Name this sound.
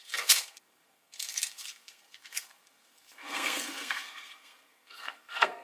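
water tap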